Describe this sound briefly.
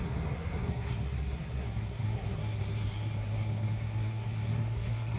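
Goods truck's diesel engine running, heard from inside the cab: a steady low drone.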